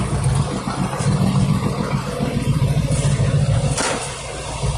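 1977 Mercury Marquis V8 engine idling steadily when warm, with a few brief knocks about three and four seconds in.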